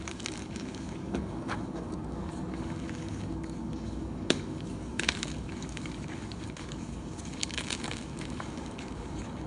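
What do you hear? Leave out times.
Bare hands crushing and squeezing blocks of gym chalk coated in charcoal powder in a plastic bin.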